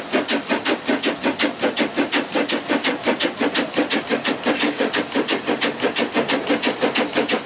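Small steam locomotive working along the track, its exhaust chuffing in an even rhythm of about four to five beats a second.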